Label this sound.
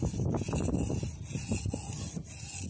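knife sharpening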